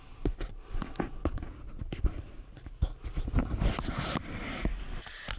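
Footsteps and movement over debris inside a collapsed old building: an irregular run of sharp knocks, crunches and scrapes.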